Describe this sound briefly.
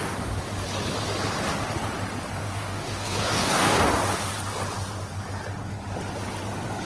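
Small ocean waves lapping and washing up a sandy beach.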